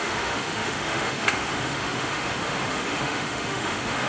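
Steady, even noise on the flight deck of a Boeing 767-300ER, with a single click about a second in.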